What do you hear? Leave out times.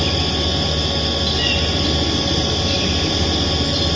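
Steady chorus of singing insects: a continuous high trilling that does not break, over a faint steady low hum.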